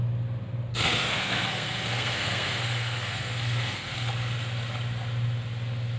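Yogurt-and-gram-flour kadhi batter hissing and sizzling as it is poured into a hot steel kadhai of oil with cumin, fenugreek and bay leaves. The hiss starts suddenly about half a second in and eases slowly as the pan cools under the liquid.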